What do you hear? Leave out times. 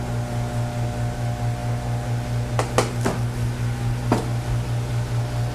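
A steady low hum.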